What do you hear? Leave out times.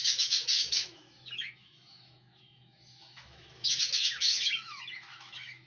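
Budgerigars calling.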